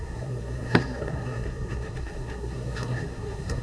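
Small flat-blade screwdriver clicking against an old radio speaker's metal frame as it is worked under the edge of the cone: one sharp click about a second in, then a few faint ticks, over a faint steady hum.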